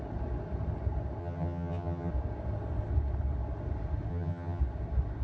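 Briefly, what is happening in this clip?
Turboprop engine and propeller running steadily at low power, heard from inside the cabin as the aircraft taxis: a constant deep drone with a steady hum over it.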